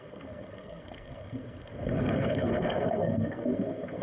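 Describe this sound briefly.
Scuba diver breathing through a regulator underwater.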